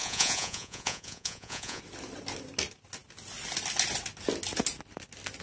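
Thin clear plastic bag of styrofoam balls crinkling and crackling as it is handled in both hands: a quick, irregular run of sharp crackles.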